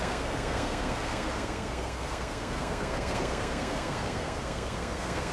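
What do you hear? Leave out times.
Steady wind noise on the microphone mixed with the wash of sea water, an even rushing hiss with a deeper rumble underneath.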